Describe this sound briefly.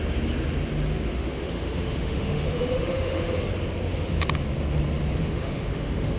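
Car driving on a town street, picked up by a microphone on the bonnet: low engine hum, tyre and road noise, and wind rumble.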